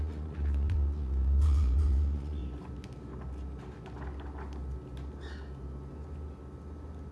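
Pages of a hardcover book of pólen 80 g paper being leafed through by hand, giving a few brief papery rustles. Under them runs a low rumble that is loudest in the first couple of seconds and then drops off.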